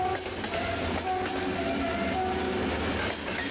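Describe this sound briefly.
Passenger coaches rolling past with the clickety-clack of wheels over rail joints, while the GM locomotive 64-1000-0 at the head sounds its multi-note horn.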